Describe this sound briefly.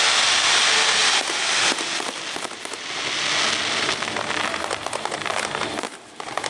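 Fireworks display: a run of sharp bangs and crackles.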